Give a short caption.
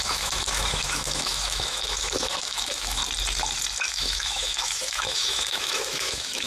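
Chicken skewers sizzling and crackling on a grill.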